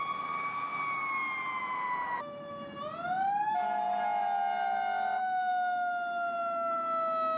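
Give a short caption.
Fire truck sirens.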